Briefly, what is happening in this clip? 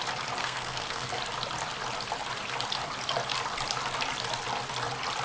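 Small bamboo tabletop fountain running: a steady trickle of water falls from a bamboo spout onto pebbles in a bowl. A low hum runs underneath.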